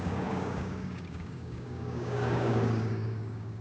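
Car driving along, heard from inside the cabin: a steady low engine hum under road and tyre noise, which swells about two and a half seconds in and fades again.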